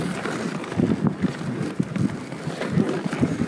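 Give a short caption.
A dog sled gliding over packed snow behind a running dog team: the runners hiss and scrape steadily, with irregular knocks and clicks from the sled.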